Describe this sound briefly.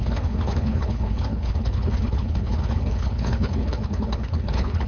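1962 Chevrolet Biscayne drag car's 409 V8 running at a steady idle, loud through its exhaust with the electric cutout butterfly valve in the pipe.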